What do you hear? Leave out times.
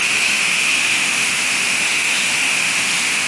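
Steady outdoor hiss picked up by a nest camera's microphone in the rain, with a strong high-pitched band and a few faint ticks.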